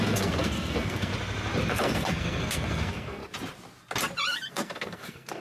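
Side-by-side UTV engine running steadily, then fading out about three seconds in, followed by a few sharp knocks and clicks.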